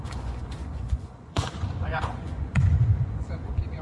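A volleyball struck twice by hand. A sharp slap about one and a half seconds in is the serve, and a second, heavier hit comes about a second later.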